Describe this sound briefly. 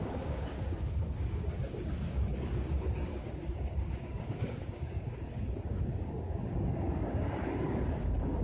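Freight train cars rolling past close by: a steady, loud rumble with wheel clatter on the rails.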